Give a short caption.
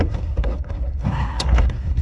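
Plastic steering-column shroud being handled and pushed into place around the ignition lock cylinder: a string of irregular small clicks and knocks, over a steady low rumble.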